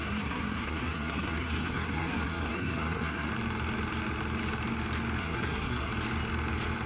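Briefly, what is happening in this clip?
Diesel engine of a CAT hydraulic excavator running steadily under working load while it digs.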